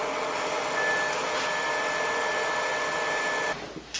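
Sherline benchtop milling machine's spindle motor running steadily, with a thin high whine joining about a second in. It cuts off suddenly near the end.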